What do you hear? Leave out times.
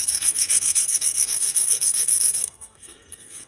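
Hard-gel nail extension being filed by hand with a nail file: a fast, even back-and-forth rasp with a few short pauses.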